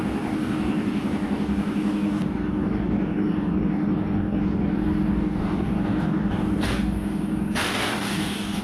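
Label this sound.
factory machinery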